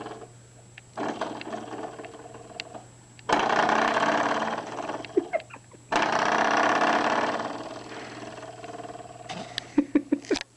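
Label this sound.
door stopper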